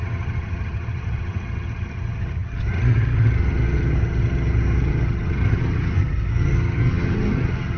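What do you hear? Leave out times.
Aprilia RSV Mille R's 998 cc V-twin heard close up from the front fairing, running at low, steady revs for most of the stretch.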